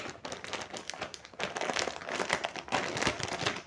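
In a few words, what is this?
plastic bag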